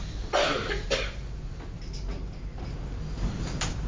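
A person coughing twice in quick succession, a sharp cough about half a second in and a weaker one about half a second later. A single sharp click comes near the end.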